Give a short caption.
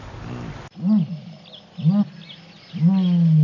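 An animal calling repeatedly.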